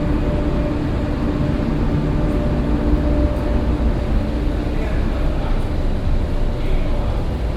永安漁港, Xinwu Dist. - restaurant and market
walking in the Sightseeing restaurant market, Is preparing for business